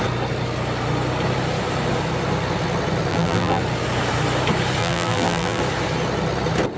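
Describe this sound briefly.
Komatsu bulldozer's diesel engine running steadily.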